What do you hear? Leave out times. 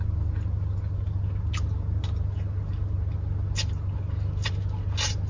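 Mouth and hand sounds of eating a seafood boil: scattered short clicks and smacks of chewing and picking at the food, over a steady low hum.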